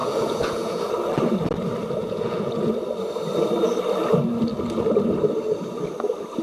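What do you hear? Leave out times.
Muffled underwater sound from a camera in a waterproof housing beneath a swimming pool's surface: a steady low rumble with the gurgling of scuba divers' exhaled bubbles, and a few sharp clicks.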